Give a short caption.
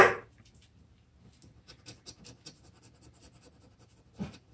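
Folding knife blade scraping the latex coating off a lottery scratch ticket in quick short strokes.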